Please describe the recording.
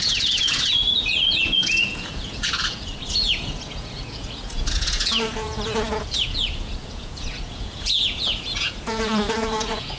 Soundscapes > Urban
250427-15h41 Gergueil Ambience
Subject : Afternoon Ambience of Gergueil Date YMD : 2025 04 27 15h41 Location : Gergueil France. Hardware : Zoom H5 stock XY capsule. Weather : Processing : Trimmed and Normalized in Audacity.
April, Gergueil, Outdoor, Rural, Village